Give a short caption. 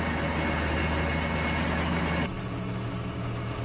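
Claas Challenger 95E rubber-tracked tractor's diesel engine working steadily under load as it pulls a nine-furrow plough. The drone changes suddenly in loudness and pitch several times as the shots change.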